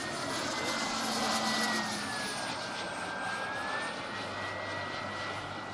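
Turboprop engine of a radio-controlled scale Embraer T-27 Tucano flying a slow pass: a steady turbine whine over propeller noise. The whine swells a little about one and a half seconds in, dips slightly in pitch past the middle, then rises again.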